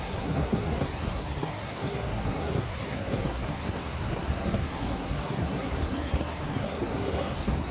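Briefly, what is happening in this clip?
Whitewater cascade below Lower Yosemite Fall rushing steadily over boulders, a continuous loud roar of water.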